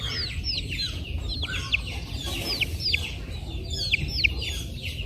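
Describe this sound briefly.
Chickens clucking and chicks peeping: a continuous stream of short, falling high chirps, over a low rumble.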